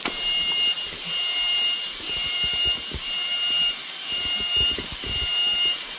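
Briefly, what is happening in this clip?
A high, even note repeated in short, evenly spaced beeping pulses, the call of a forest insect or bird, with soft low knocks underneath.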